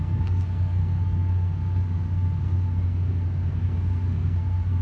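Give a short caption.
Boat engine running steadily: a constant low drone with a faint steady whine above it, heard from on board.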